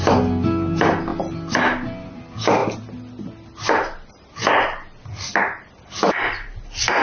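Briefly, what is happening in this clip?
Knife chopping Korean radish into chunks on a wooden cutting board.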